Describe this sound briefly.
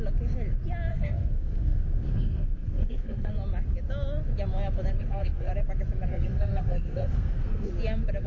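Steady low rumble of a coach bus's engine and road noise heard inside the cabin, with people's voices talking throughout, too indistinct to make out words.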